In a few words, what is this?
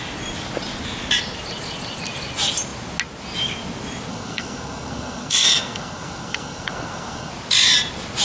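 bird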